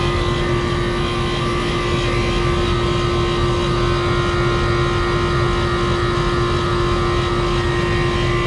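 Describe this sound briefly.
4-ton outdoor air-conditioning condenser running: compressor and condenser fan giving a steady, unchanging hum with one strong constant tone over a low rumble.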